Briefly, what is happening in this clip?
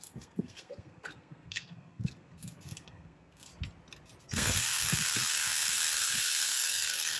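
Light scattered clicks and knocks of tools and hands on the intake manifold.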